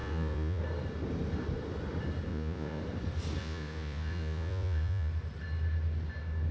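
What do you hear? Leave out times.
Union Pacific diesel locomotives approaching at the head of a passenger-car train, giving a steady low engine drone throughout.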